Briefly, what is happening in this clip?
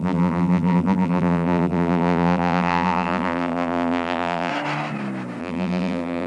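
Small 4x4 off-road race car's engine pulling away under acceleration.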